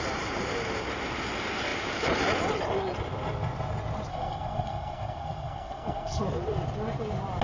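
Steady hiss of a lit firework mortar's fuse burning down inside an old microwave, with a brief louder rush about two and a half seconds in. Faint voices are heard near the end.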